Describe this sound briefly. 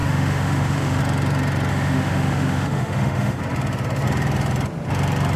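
Industrial sewing machine running fast as it stitches leather: a steady motor hum with rapid needle clatter.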